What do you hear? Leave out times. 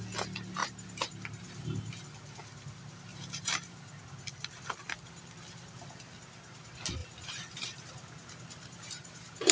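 Plastic parcel wrapping rustling and crackling in short, scattered sounds as it is torn open by hand.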